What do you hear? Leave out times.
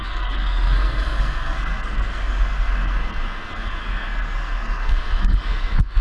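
Go-kart running around the track.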